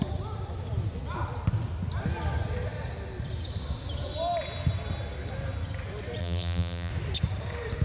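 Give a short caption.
Basketball game sound in a large gym: a ball dribbled on the hardwood court under steady background talk from players and spectators.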